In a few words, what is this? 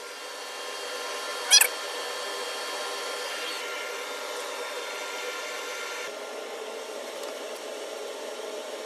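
air blow gun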